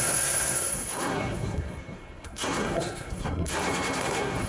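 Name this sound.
helicopter, machine gun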